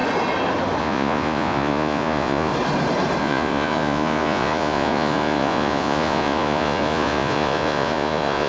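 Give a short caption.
Freight train of tank cars and covered hopper cars rolling past close by, a loud steady rumble of wheels on rail.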